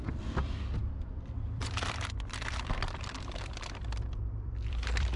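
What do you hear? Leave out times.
Wind buffeting the microphone in a steady low rumble, with crinkling plastic wrap and several sharp clicks and knocks as the cargo-floor cover is lifted and the wrapped EV charging cable is handled.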